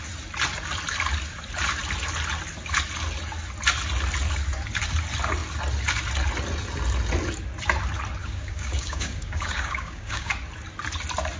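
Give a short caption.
Kitchen tap running into a plastic basin of leafy greens while a hand swishes and rinses them, with frequent small splashes.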